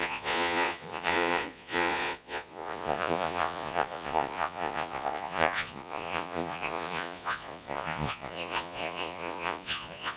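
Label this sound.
eating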